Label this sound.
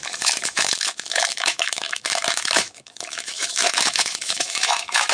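booster pack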